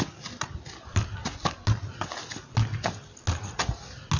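A soccer ball being juggled: irregular dull thuds, a few a second, as the ball is kicked up off the player's feet and legs.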